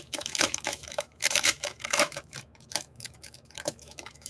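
Foil wrapper of a 2020 Topps Fire baseball card pack being torn open and crinkled by hand: a dense run of crackles and rips that thins out over the last couple of seconds.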